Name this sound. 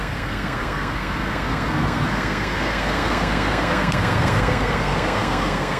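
traffic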